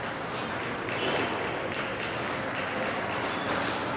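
Table tennis ball clicking off the paddles and table during a rally, with sharp ticks about every second or two over the steady hubbub of a large hall full of other tables.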